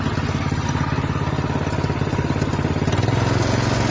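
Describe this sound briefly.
Small single-cylinder gasoline engine fitted in a golf cart, running steadily at a low speed, its pitch rising and falling slightly a few times.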